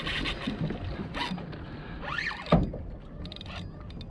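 Steady wind and water noise on a small fishing boat, with one sharp knock a little before three seconds in.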